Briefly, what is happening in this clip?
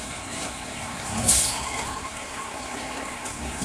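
Mack front-loader recycling truck with a McNeilus body working its hydraulic lift arms. The diesel engine revs up with a steady hydraulic whine while a dumpster is raised over the cab and emptied.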